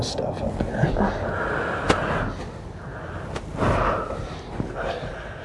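A person breathing deeply in and out while pressure is applied to the back, with two short sharp clicks in the middle of the stretch.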